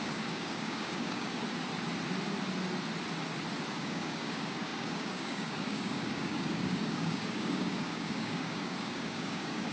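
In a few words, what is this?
rain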